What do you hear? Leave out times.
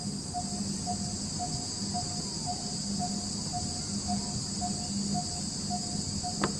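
Steady high-pitched chorus of insects.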